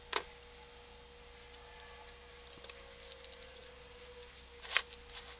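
Hand crimp tool closing on small Molex-style wire terminals: sharp clicks about half a second in and again twice near the end, over a quiet background.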